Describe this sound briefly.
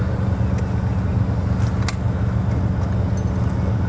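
Steady low hum of an idling truck engine. Over it come a few sharp metallic clicks and clacks as the tensioned strap buckles on a trailer's rear tarp curtain are worked loose.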